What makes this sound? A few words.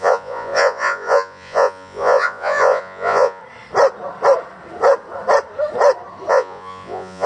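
dog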